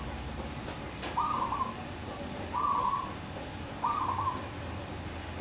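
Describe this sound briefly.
Zebra dove (merbuk) cooing.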